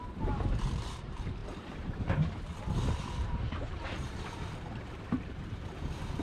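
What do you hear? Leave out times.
Wind buffeting the microphone over boat and sea-water noise while a hooked striped bass is reeled to the boat.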